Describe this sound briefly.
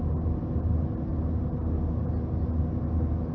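Steady cabin drone of a jet airliner in flight, from the turbofan engines and the airflow over the fuselage: a constant low hum with a few steady tones above it.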